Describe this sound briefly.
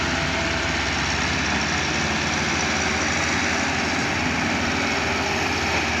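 Massey Ferguson 385 tractor's four-cylinder diesel engine running steadily under heavy load, hauling a sugarcane trolley heavy enough to lift the tractor's front wheels off the ground.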